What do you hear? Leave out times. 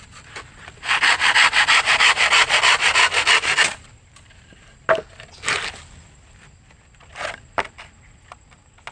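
Handsaw cutting a wooden plank by hand, in three bouts of quick back-and-forth strokes with short pauses between. After the last bout there are only a few light knocks and scrapes.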